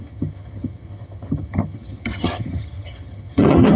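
Soft rubbing and small clicks as fabric is handled and fed under the presser foot, then about three and a half seconds in a Husqvarna Viking Amber Air S|600 coverstitch machine starts sewing with a steady running hum.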